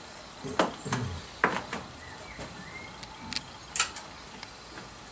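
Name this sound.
clicks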